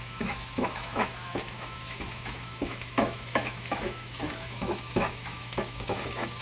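Chopped onion, ginger, garlic and chili sizzling in oil in a nonstick frying pan while a plastic spoon stirs them, scraping the pan in short, irregular strokes, a couple a second. The aromatics are being sautéed until they start to brown.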